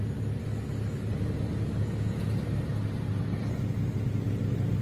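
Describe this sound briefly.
Patrol boat's engines running hard under way, a steady low drone heard from on board.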